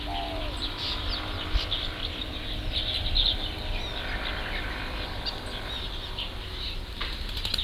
Nangan Township, Lienchiang County - Birds singing
Birds singing, Traffic Sound, Small village